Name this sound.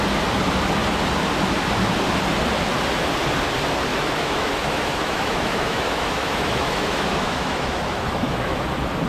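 waterfall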